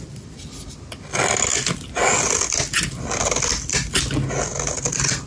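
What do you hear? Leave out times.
Dry soap being cut, crisp crackling and crunching strokes in about five spells with short pauses between.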